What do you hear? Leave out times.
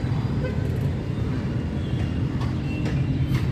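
Busy city road traffic: a steady rumble of passing vehicle engines and tyres, with horns honking.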